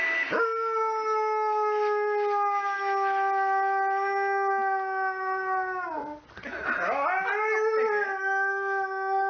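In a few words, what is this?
dog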